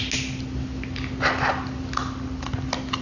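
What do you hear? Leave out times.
Small plastic pots of glitter and sprinkle toppings being handled and tipped over a tray of slime.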